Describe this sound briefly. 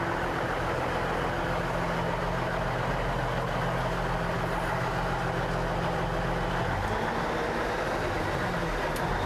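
1994 Ford LA9000 truck tractor's diesel engine idling steadily.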